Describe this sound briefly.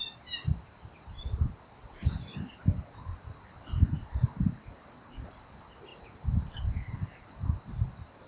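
Outdoor nature ambience.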